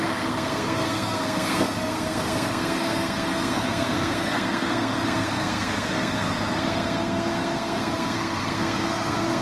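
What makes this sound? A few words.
excavator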